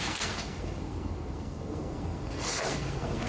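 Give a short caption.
A few footsteps crunching and scuffing on a gritty, debris-strewn concrete floor.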